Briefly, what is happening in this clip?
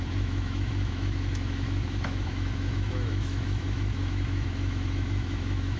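Suzuki GSX-R1000 K1's inline-four engine idling steadily.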